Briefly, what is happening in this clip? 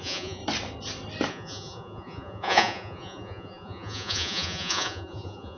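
Fingers mixing dry flour in a stainless steel bowl.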